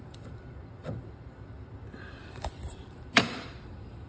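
A few scattered clicks and knocks from handling the metal parts of a barber chair's recline mechanism, with one sharp knock about three seconds in.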